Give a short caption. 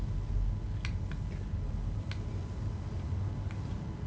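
About six short, sharp clicks at uneven intervals over a steady low hum.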